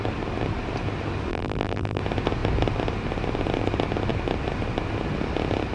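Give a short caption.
Passenger train running on the rails: a steady low rumble with a dense, crackling rattle of clicks throughout.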